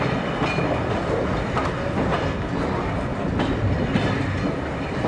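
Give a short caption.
Steam-hauled train running past close by, its wheels rumbling and clattering over the rail joints.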